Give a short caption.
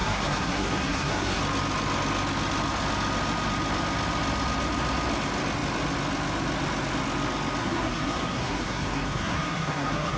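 Massey Ferguson 6190 tractor's six-cylinder diesel engine idling steadily.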